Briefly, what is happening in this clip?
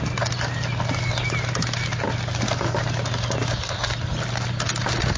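Cameroon sheep feeding together from a plastic bowl.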